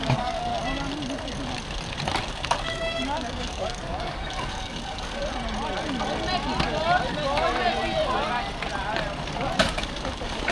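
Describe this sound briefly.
Spectators shouting and calling out as a pack of cyclocross riders passes close by on a dirt track. Under the voices run the noise of bicycle tyres on dirt and scattered sharp clicks from chains and gears.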